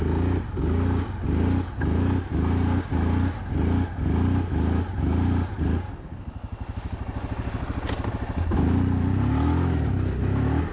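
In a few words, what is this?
ATV engine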